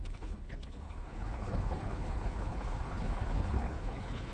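Cargo van driving on the road, heard from inside the cab: a steady low rumble of road and engine noise.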